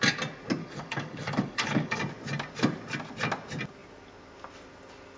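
Irregular knocks and scraping of a Yamaha Rhino's front seat mount being set in place and worked onto the frame, a few strokes a second, stopping about three and a half seconds in.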